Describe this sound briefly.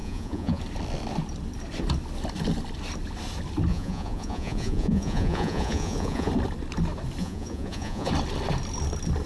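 Small motorboat drifting on the sea: water slapping against the hull, with scattered knocks and thumps from the boat.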